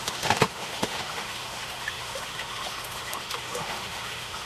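Water trickling and splashing steadily into an aquaponics fish tank, over a low steady hum. A few sharp knocks come about half a second in, and one more about a second in.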